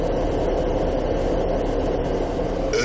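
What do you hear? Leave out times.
Steady low hum of a car idling, heard from inside the cabin.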